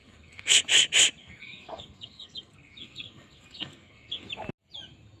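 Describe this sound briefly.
Birds calling in early-morning mountain forest.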